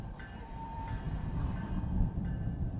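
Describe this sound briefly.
BNSF diesel-electric locomotive approaching slowly.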